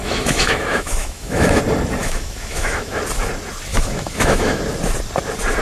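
Footsteps of a person walking on a dirt road, about two steps a second.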